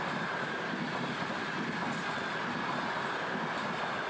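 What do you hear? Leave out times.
Passenger train hauled by a ChS4 electric locomotive approaching and passing close by.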